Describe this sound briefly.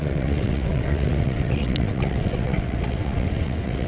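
Wind noise on an outdoor microphone, uneven and without any clear pitch.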